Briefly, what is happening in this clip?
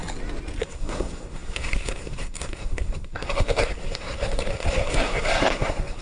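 Large ice chunks coated in matcha and milk powder being bitten and chewed close to a clip-on microphone: a dense, continuous run of loud cracks and crunches.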